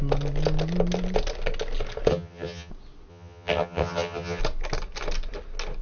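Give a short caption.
Screwdriver working the screws out of a car amplifier's back cover: a run of irregular small clicks and scrapes.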